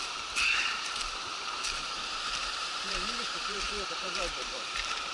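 Small river running steadily over a gravel riffle, heard as an even rushing, with a few crunching footsteps on loose river gravel, the sharpest about half a second in.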